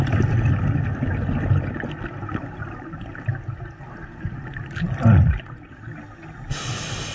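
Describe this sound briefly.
A scuba diver breathing underwater through a regulator: two long gushes of exhaled bubbles, and three sharp hisses of the regulator on the in-breaths in between.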